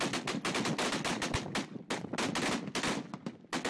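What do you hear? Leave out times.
Many rifles firing at once along a firing line with tracer rounds: a fast, continuous crackle of overlapping shots.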